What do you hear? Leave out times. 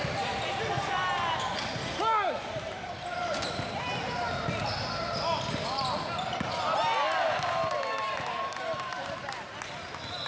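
Basketball being dribbled and sneakers squeaking on a hardwood court, with players and spectators calling out, all echoing in a large gym.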